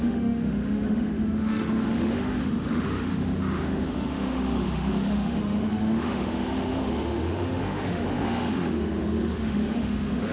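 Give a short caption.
ATV engine running at a fairly steady pitch while riding along a trail.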